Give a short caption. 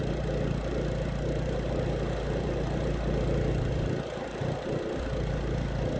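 Petrol-engine water blaster (pressure washer) running steadily under load while the lance sprays. Its low hum dips briefly a few times.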